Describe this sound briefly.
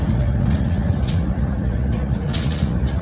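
A bus engine and drivetrain running while the bus is moving, heard from inside the cabin. A steady low drone shifts in pitch a few times, and short rattles and clicks are scattered through it.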